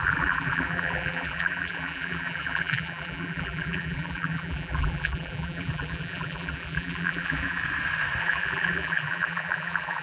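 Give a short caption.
Muffled underwater sound through an action-camera housing: a steady hiss with gurgling bursts of scuba regulator exhaust bubbles that come and go, and scattered faint clicks.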